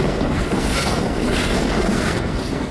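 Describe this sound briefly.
Wind buffeting the microphone over water rushing and splashing around a sailboat moving through waves, with irregular gusts and splashes.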